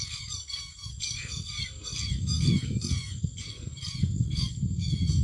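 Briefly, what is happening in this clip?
Outdoor ambience: gusty low rumbling on the microphone with many small birds chirping.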